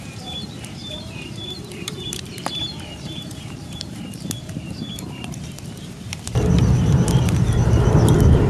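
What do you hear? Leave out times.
Small birds chirping over and over in quick short calls, with a few sharp clicks and snaps.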